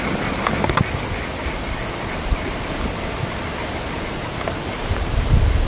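Crickets chirping in a fast, steady, high-pitched trill that cuts off suddenly about three and a half seconds in. There are a couple of faint clicks about half a second in.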